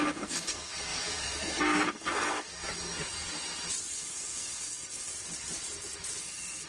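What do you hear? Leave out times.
Wood lathe spinning a turned wooden pot.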